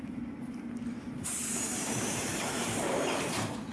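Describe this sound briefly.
ER2K electric multiple unit pulling into a station platform: the rumble of its wheels and cars grows louder as it comes alongside, with brief high wheel squeals as it slows.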